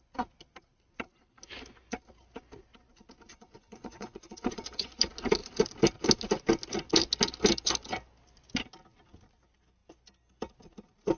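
Phillips screwdriver turning out a screw that holds the stand of an all-in-one computer: rapid small clicks and ticks, scattered at first, densest from about four to eight seconds in and again near the end.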